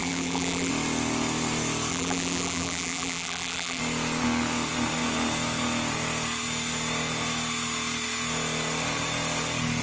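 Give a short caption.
Corded electric knife's motor running steadily as its blade cuts into the case's foam.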